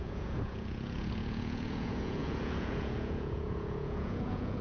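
Motorcycle engine running steadily while riding along a road, under a rushing noise of wind and road.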